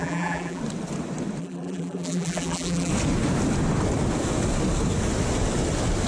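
Sea swell washing against shoreline rocks, with wind buffeting the microphone; the wash grows louder a little before halfway through. A few sharp clicks come about a third of the way in.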